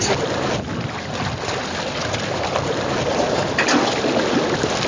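Floodwater sloshing and splashing around a man wading beside a submerged car, over a steady low rumble, with one sharp, sudden sound about four seconds in.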